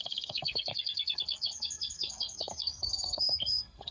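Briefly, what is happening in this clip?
A small songbird singing.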